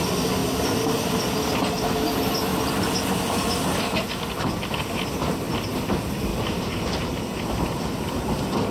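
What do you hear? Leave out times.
Narrow-gauge steam train pulling out.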